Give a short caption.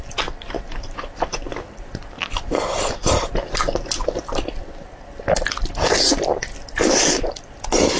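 Close-miked eating: irregular wet bites and chewing into saucy braised meat held in the hands.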